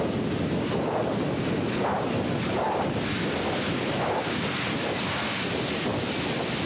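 Wind buffeting the microphone of a camera riding on a moving e-bike: a steady, unbroken rush of noise.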